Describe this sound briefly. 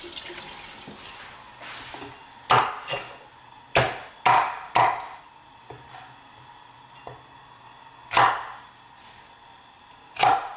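A few scattered knocks.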